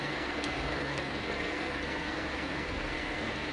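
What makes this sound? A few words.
machine hum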